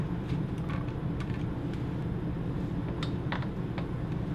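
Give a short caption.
Scattered light clicks and taps as a circuit board and its ribbon connectors are handled and pressed into place on a plasma TV's sustain board, over a steady low hum.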